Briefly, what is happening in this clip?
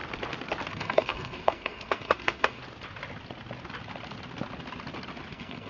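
Paintball markers firing in rapid bursts of shots with short pauses between them.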